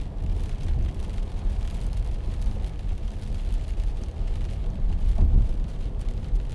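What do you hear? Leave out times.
Steady low rumble of a car cruising at about 80 km/h on a wet highway, heard from inside the cabin, with a faint hiss of tyres on wet road and rain over it.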